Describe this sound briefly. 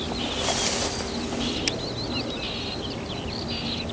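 Small songbirds singing and chirping continuously, many quick overlapping chirps and trills, over a steady low hum.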